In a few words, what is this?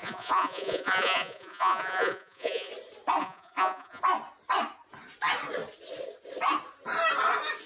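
dog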